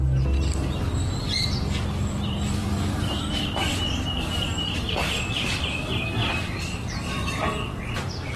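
Outdoor ambience with small birds chirping, including a rapid run of repeated high chirps about two and a half seconds in, over a low steady hum.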